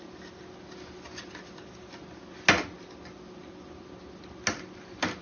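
Three sharp knocks as a small wooden sign and craft wire are handled against a countertop while the wire is fed through a hole in the sign. The first, about halfway in, is the loudest; two lighter ones follow close together near the end, over a faint steady hum.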